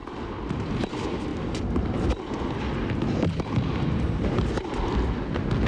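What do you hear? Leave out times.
A tennis rally: rackets strike the ball back and forth as a string of sharp hits, with the ball's bounces on the court among them. Under the hits runs the steady murmur of an arena crowd.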